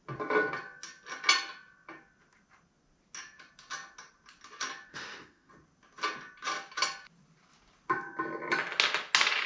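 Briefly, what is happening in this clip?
Small metal hardware clinking and rattling as stem casters, nuts and washers are handled and fitted into the legs of a steel grinder stand. It comes as clusters of quick light clicks and taps, some ringing briefly.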